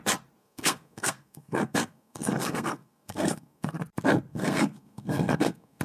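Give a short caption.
A pen writing on paper.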